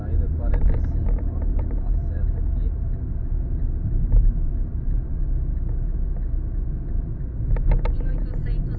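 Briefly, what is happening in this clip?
Steady low engine and road rumble inside a moving car's cabin, picked up by a windscreen-mounted camera; the engine note rises and falls gently in the later part.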